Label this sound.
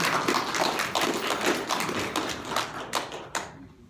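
applause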